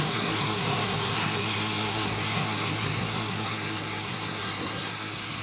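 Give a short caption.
LS MT125 sub-compact tractor's three-cylinder diesel engine running steadily at about 2000 rpm with the mid PTO engaged, driving the 60-inch mid mower deck's blades through grass.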